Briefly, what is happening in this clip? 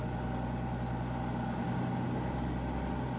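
Tour boat's engine running steadily, a low even hum with no change in speed.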